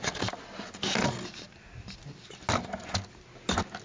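Handling noise from a small handheld camera being gripped and set down on a bed: a few sharp knocks and clicks with rustling, the loudest about a second in.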